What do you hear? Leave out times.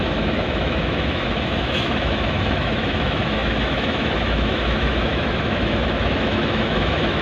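Slow city traffic heard from inside a car: steady engine and road noise from the surrounding cars and trucks.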